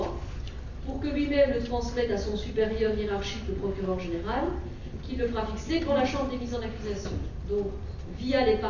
Quartier des Bruyères, Ottignies-Louvain-la-Neuve, Belgique - A course of legal matters
In the Montesquieu auditoire, a course of legal matters. Near everybody is sleeping ^^